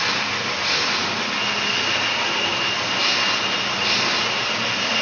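Model railway train, a steam locomotive with passenger coaches, rolling along the track: a steady rushing hum of wheels on rails, with a thin high tone coming in about one and a half seconds in.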